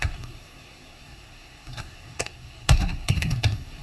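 Computer keyboard keystrokes as a password is typed: a few taps near the start, a short pause, then a quick run of keys about three seconds in.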